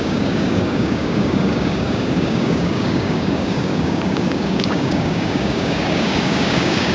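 Steady rushing of wind and nearby sea surf, with one short sharp click about four and a half seconds in.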